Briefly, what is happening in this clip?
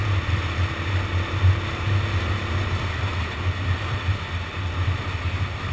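Go-kart engine running as the kart is driven around the track, picked up by a kart-mounted onboard camera along with steady noise from driving.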